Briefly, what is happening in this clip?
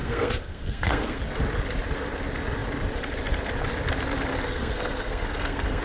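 Mountain bike descending a dirt singletrack: tyres rolling over dirt and wind buffeting the camera microphone in a steady rumble.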